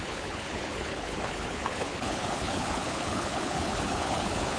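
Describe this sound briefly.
Steady rushing of a rocky stream and waterfall.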